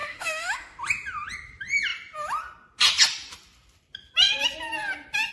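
Indian ringneck parakeet calling: a quick run of short squeaky whistles that slide up and down in pitch, with a harsh screech about two and a half seconds in and a short pause after it.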